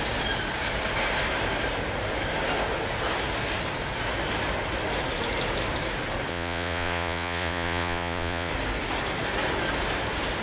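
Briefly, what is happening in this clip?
Covered hopper wagons of a freight train rolling past close by: a steady rumble of steel wheels on the rails, with wheel clicks over rail joints.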